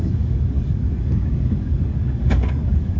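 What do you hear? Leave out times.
Steady low rumble of cabin noise inside an airliner taxiing on the ground, with scattered clicks and knocks.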